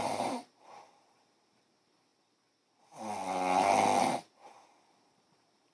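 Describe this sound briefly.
A sleeper snoring.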